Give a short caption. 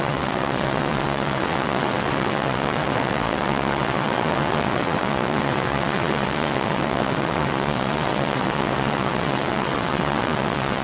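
Steady rushing wind noise buffeting the microphone, unbroken throughout.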